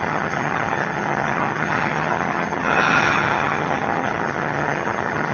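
Steady outdoor background noise, an even hiss with no distinct events, swelling slightly about three seconds in.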